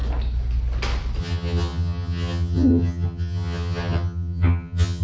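Close-miked mouth sounds of a person biting and sucking on a hard cola candy: a few short sharp clicks, with a brief 'hmm' from the voice about three seconds in, over a steady low hum.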